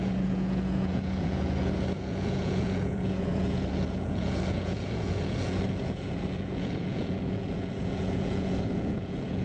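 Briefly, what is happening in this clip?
Diesel engines of a John Deere 7350i self-propelled forage harvester and a Zetor 16145 tractor running steadily while the harvester blows chopped grass into the towed forage wagon.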